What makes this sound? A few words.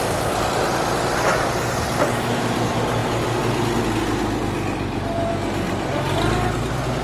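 tractor engine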